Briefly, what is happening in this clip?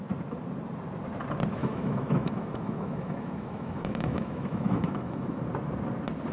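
Aerial firework shells bursting in a continuous barrage.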